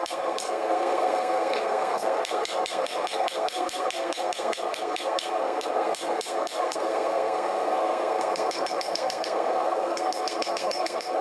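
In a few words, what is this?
hammer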